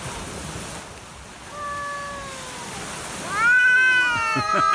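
Rival cats in a standoff, yowling at each other in long drawn-out caterwauls. A moderate howl about two seconds in, then a louder one rising sharply a second later, with a second cat's howl overlapping it near the end.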